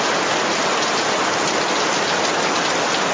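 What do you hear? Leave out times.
Steady rain falling, an even hiss dotted with many small drop impacts.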